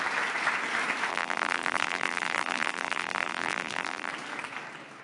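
Audience applauding, with dense clapping that fades out over the last second or so.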